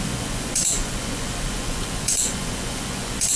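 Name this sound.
computer mouse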